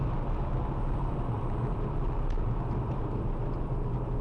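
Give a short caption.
Car driving on the road, heard from inside the cabin.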